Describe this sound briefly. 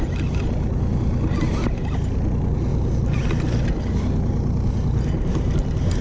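Evinrude E-TEC 90 hp outboard motor idling steadily, with a few light knocks of gear being handled.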